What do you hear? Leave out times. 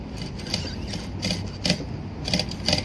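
Jack H2 walking foot sewing machine stitching binding through a bias folder onto thick rubber matting: mostly uneven metallic clicking of slow, stitch-by-stitch sewing.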